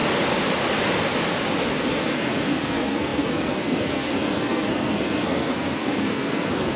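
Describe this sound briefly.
Ocean surf breaking on a sandy beach: a loud, steady rush of waves and foam with no separate crashes standing out.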